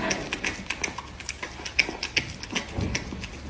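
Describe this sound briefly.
Cat gnawing kernels off a cob of boiled corn: an irregular run of faint little chewing clicks and crunches.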